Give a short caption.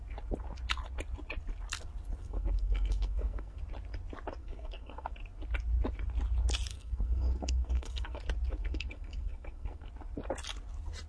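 Close-miked eating of soft, cream-filled pastry balls with a crumbly topping: bites, chewing and many sharp, irregular wet mouth clicks and crackles, over a steady low rumble.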